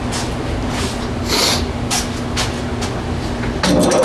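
Table saw switched on near the end: the motor spins the 10-inch blade up with a quickly rising whine that levels off at full speed. Before that, only a faint steady hum and a few soft handling knocks.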